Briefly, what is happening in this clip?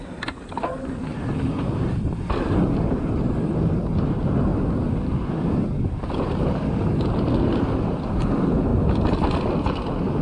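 Wind rushing over the camera microphone and a mountain bike's tyres rolling over dry dirt and gravel at speed.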